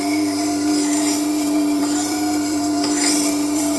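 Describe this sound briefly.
Record Power WG250 wet stone grinder running with a steady motor hum, while a plane blade in a camber jig is passed back and forth against the wet grinding stone with an uneven scraping sound, grinding a camber onto the edge.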